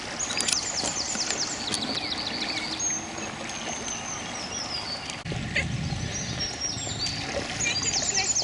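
A songbird singing two phrases of rapid repeated notes that step down in pitch, one about half a second in and another near the end. A low rumble of wind on the microphone starts about halfway through.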